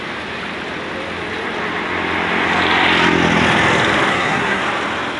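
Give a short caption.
Steady rush of a fast, swollen muddy river.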